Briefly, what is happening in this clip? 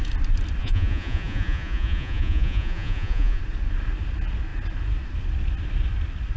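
Unsteady low rumble of wind buffeting the microphone, mixed with road traffic on the highway bridge alongside.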